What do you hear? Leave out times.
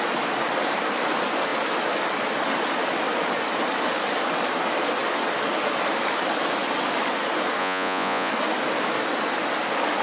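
Fast mountain stream rushing over rocks and a small cascade of white water, a steady, even rush of running water.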